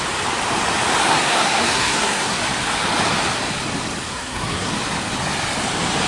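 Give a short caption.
Steady rush of ocean surf, swelling and easing slowly.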